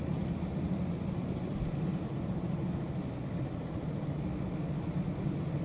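A steady low rumble with no bird calls heard.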